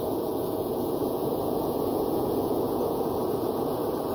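Steady running noise of a Cummins ISB 5.9 L 24-valve diesel engine, heard close up from beside the engine cover.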